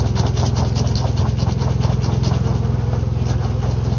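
Mite-wash jar of two plastic bottles joined by a screen, holding bees in windshield washer antifreeze, shaken vigorously by hand: liquid sloshing in a rapid, even rhythm. This is a varroa mite wash, the fluid rinsing mites off the bees so they drop through the screen into the bottom bottle.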